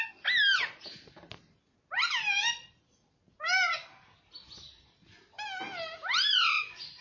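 Indian ringneck parrot calling: about four bursts of short, rising-and-falling calls with brief pauses between them.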